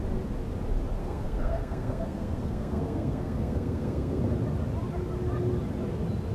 La Courneuve, France - Espaces Calmes - Parc Départemental Georges-Valbon